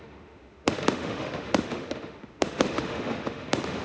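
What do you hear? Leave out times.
Aerial fireworks display.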